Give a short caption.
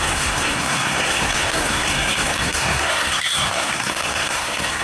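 Onions and capsicum with sauce sizzling steadily in a frying pan over a low gas flame.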